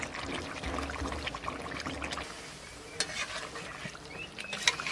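Fish curry bubbling and sizzling in an iron kadai over a wood fire. A metal spatula stirs it and knocks sharply against the pan twice in the second half.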